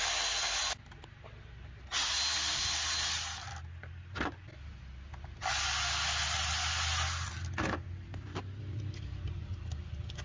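Milwaukee cordless ratchet whirring in three runs, about one, one and a half and two seconds long, as it backs off the screw of a coolant hose clamp, with a couple of sharp clicks between. A low steady rumble runs underneath from about two seconds in.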